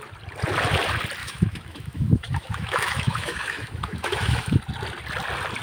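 Sea water sloshing and splashing against a bamboo outrigger boat's float and hull in uneven surges, with wind buffeting the microphone in irregular low thumps.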